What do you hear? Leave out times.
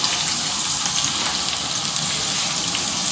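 Flour-coated whole pot fish frying in hot oil in a pan: a steady sizzle with scattered small crackles and pops.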